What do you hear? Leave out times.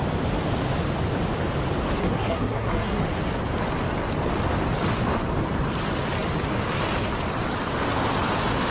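Heavy surf surging and foaming against a rock ledge: a continuous loud rush of breaking water, with wind buffeting the microphone.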